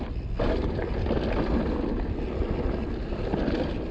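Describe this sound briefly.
Mountain bike riding downhill on a dirt trail: steady wind rush over the helmet-mounted microphone and tyre rumble, with a few sharp clatters from the bike over rough ground.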